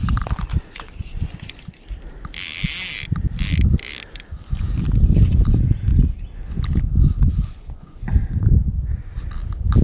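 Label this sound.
fishing reel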